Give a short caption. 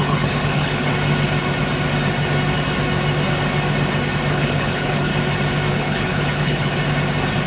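A boat's engine running steadily, heard from on board the moving boat: an unchanging drone with a strong low hum and many steady overtones.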